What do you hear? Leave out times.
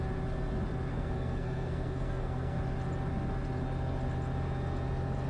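Gyrocopter's Rotax 915 turbocharged four-cylinder engine and pusher propeller running steadily at high power during the take-off roll, heard from inside the cockpit.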